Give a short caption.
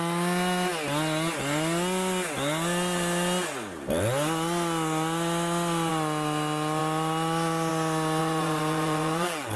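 Petrol chainsaw cutting into the trunk of a large rain tree.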